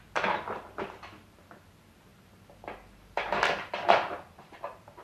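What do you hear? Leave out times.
Dog nosing and pawing at a round Dog Twister treat puzzle.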